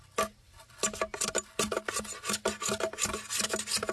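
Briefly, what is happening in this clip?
A few sharp knocks.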